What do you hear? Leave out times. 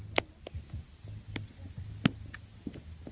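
Low, uneven rumble on the microphone, with scattered sharp clicks throughout.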